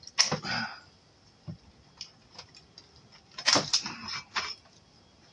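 Plastic wiring-harness connectors and wires being handled and unplugged, giving a few sharp clicks and short rattles, the loudest just under half a second in and again around three and a half seconds in.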